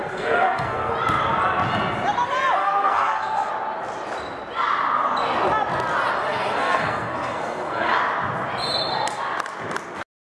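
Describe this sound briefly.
Basketball game in a gym: the ball bouncing on the hardwood court amid players' and spectators' voices, echoing in the large hall.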